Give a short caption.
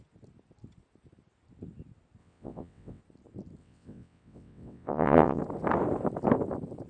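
Irregular crunching and rustling on dry ground, many short uneven knocks, over a faint steady high hiss.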